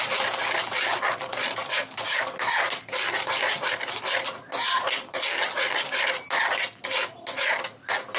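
Slotted metal spatula scraping and stirring a thick masala paste around a metal kadai, in many quick, irregular strokes.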